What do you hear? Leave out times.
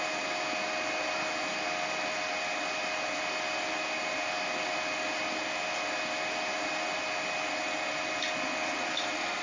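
3D printer running mid-print: a steady whirring hum from its fans and stepper motors, with a few held whining tones that shift slightly as the print head moves.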